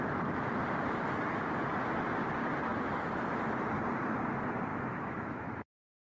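Steady noise of road traffic, cut off abruptly about five and a half seconds in.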